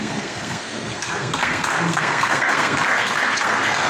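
An audience applauding. The clapping builds up about one and a half seconds in and then holds steady.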